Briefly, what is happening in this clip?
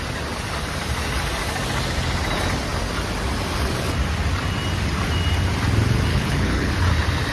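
Heavy rain pouring on a wet street, with motor traffic passing through the standing water.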